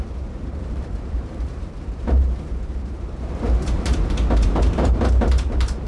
BLOWING IN THE WIND - LOFOTEN - Nesje, 8360 Bøstad, Norvège - BLOWING IN THE WIND - LOFOTEN
CABANE AVEC TOLE DE TOIT ARRACHÉe DANS LE VENT ET LA PLUIE.
SD MixPre6II + DPA4041 dans Cinela PIA2 + GEOPHONE